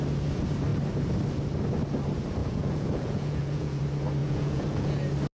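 Boat engine running steadily at speed, with wind buffeting the microphone and water rushing past the hull. It cuts off abruptly near the end.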